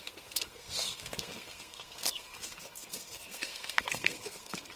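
Lionesses feeding on a fresh kill: irregular crunching, tearing and wet chewing as they pull at the carcass. A faint steady high whine sits under it.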